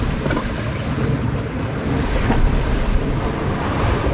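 Wind buffeting the microphone with a steady low rumble, over the wash of the sea against shoreline rocks.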